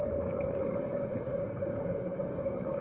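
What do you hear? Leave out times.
Underwater sound around helmet divers: a steady hum and hiss.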